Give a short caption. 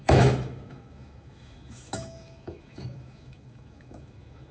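Cleaver chopping through a puffer fish fillet into a thick round cutting board.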